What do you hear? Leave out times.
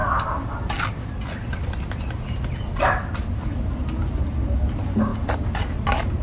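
Mason's trowel clinking and scraping against stones and mortar.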